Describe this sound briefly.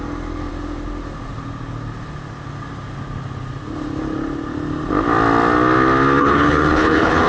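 Yamaha Sniper 150's single-cylinder four-stroke engine under way, revving up with short dips in pitch at each gear shift.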